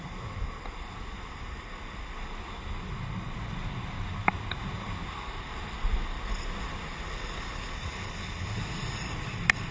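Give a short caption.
Longboard wheels rolling fast down an asphalt road, with wind rushing over the microphone and swelling at times, and a few sharp clicks from the board.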